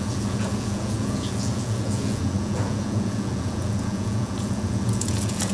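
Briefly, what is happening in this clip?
Kitchen noise: a steady low mechanical hum throughout.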